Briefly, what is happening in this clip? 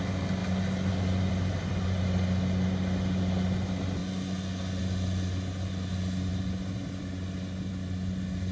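Kubota rice combine harvester running steadily as it cuts and threshes rice, its diesel engine hum mixed with threshing and cutting noise.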